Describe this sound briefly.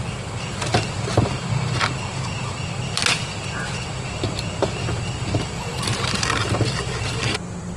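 Irregular sharp pops and knocks from firewood in a wood-fired brick oven as the fire is tended.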